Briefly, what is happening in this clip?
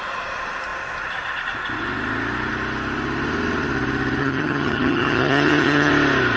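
Motorcycle engine, heard from the rider's helmet camera.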